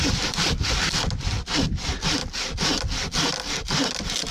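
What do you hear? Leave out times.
Crosscut saw cutting through a large downed log: steady back-and-forth strokes of the blade rasping through the wood.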